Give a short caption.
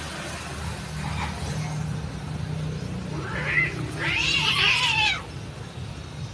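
Domestic cats scuffling.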